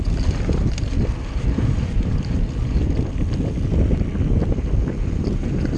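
Mountain bike running fast down a dirt trail: steady wind noise on the microphone over the rumble of the tyres on the dirt, with scattered small clicks and rattles from the bike.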